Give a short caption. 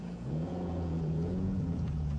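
Off-road vehicle engine running, heard from inside the cab.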